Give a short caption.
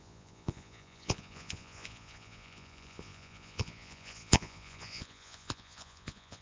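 A football being kicked and juggled on grass.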